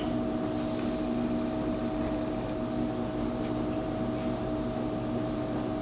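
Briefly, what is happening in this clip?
12-volt computer fans of a homemade egg hatcher running, a steady, even hum with a few held tones over a light hiss.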